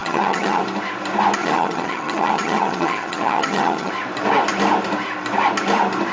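SMT pick-and-place machine running, its placement head shuttling between the LED tape feeders and the board. A steady motor hum with a regular clatter about twice a second and quick sharp clicks.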